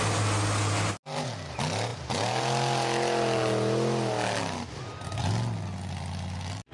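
Heavy off-road trucks' engines running hard at high load. After an abrupt cut about a second in, an engine revs up and down in long rising and falling sweeps, then the sound cuts off again near the end.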